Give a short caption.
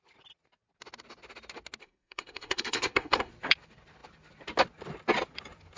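Repeated sharp metallic knocks and taps with some scraping, from a hammer striking a car's front hub and lower ball joint to separate them.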